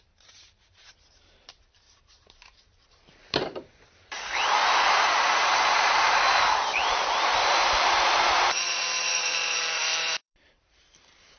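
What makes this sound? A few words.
power drill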